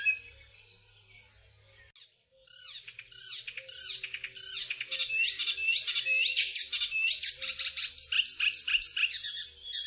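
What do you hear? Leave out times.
Icterine warbler singing.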